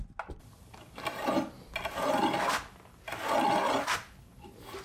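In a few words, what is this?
power saw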